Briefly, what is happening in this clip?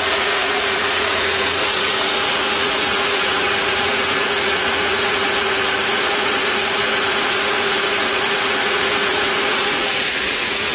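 A few knocks and clicks while the setup is handled.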